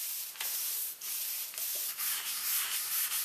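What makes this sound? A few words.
floor scrubbing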